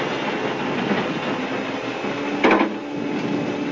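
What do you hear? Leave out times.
Engine of a Subaru Impreza WRX STi rally car, a turbocharged flat-four, heard from inside the cabin at low speed.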